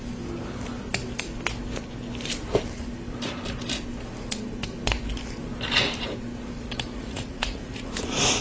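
Plastic LEGO Technic pieces clicking and tapping as they are handled and pressed together, in many small separate clicks, with two short rustles about five and a half and eight seconds in. A faint steady hum runs underneath.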